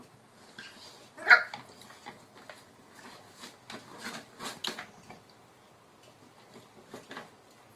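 Maltese puppies scrabbling and playing around a resting Weimaraner on a cushion, with scattered light clicks and rustles. One short, sharp puppy yip about a second in is the loudest sound.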